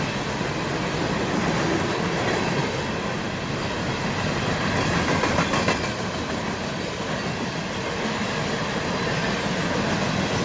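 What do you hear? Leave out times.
CSX freight train.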